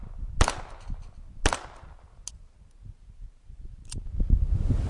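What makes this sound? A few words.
pistol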